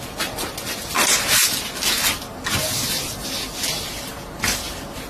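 Rustling and crinkling of a rolled diamond painting canvas being handled, unrolled and smoothed flat, in several short bursts, the loudest about a second in.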